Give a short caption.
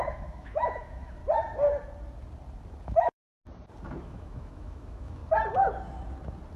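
Short bark-like animal calls.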